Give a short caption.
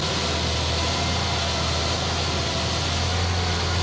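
An 8V71 Detroit Diesel two-stroke engine revving up and down.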